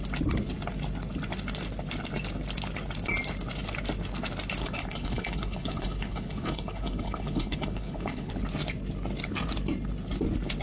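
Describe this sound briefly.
Stick blender puréeing soup in a metal pot, running steadily in two bursts.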